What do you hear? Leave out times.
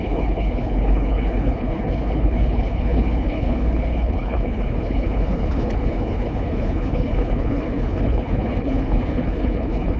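Freight train of covered hopper cars rolling slowly past: a steady rumble of wheels on rail with a faint high whine.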